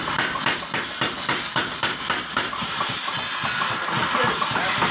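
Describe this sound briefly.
A 50 kg mechanical power hammer forging a red-hot steel trowel blank.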